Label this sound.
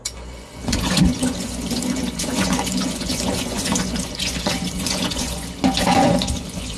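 kitchen sink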